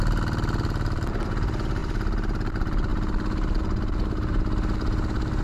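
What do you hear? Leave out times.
Small outrigger fishing boat's engine running steadily as it motors through choppy water, with wind and waves splashing around the hull.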